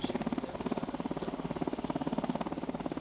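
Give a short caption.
NH90 NFH naval helicopter's main and tail rotors and twin turboshaft engines running, a steady continuous drone that holds the same level and pitch throughout.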